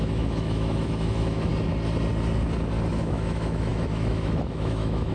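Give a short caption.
Kubota utility vehicle's engine running at a steady speed.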